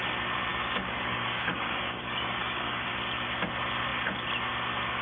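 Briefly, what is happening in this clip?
Hydraulic pump of an amphibious float's retractable landing gear running steadily, pumping the gear up. A few light clicks sound over it.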